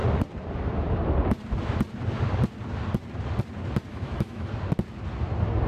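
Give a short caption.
Daytime fireworks.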